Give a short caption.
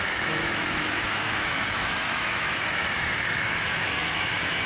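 Electric paint polisher with a foam pad running steadily against car paintwork during paint correction, its motor giving a continuous whine whose pitch wavers slightly.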